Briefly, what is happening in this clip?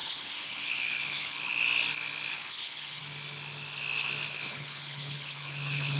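Makita finger sander (a narrow-belt electric sander) running below full speed, its belt grinding across carved wood. The motor's whine wavers in pitch and the sound swells and dips as the belt is pressed on and eased off the wood.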